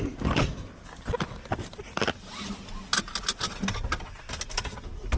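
Camera handling noise: a run of sharp knocks and clicks with rubbing and rustle as the camera is picked up and carried into the van's cab, with two louder knocks about half a second and about two seconds in.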